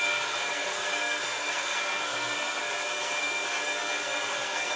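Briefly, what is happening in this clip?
Electric meat grinder motor running steadily with a thin high whine, as ground sausage meat is pushed through the stuffing tube into the casing.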